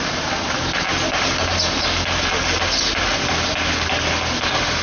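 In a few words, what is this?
seedling tray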